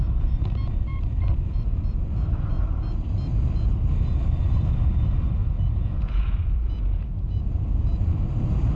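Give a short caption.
Wind rushing over an action camera's microphone on a flying paraglider: a steady low rumble that swells and eases with the airflow.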